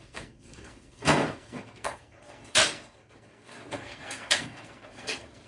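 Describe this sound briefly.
Kitchen things being handled: a string of sharp knocks and clatters, about eight in all.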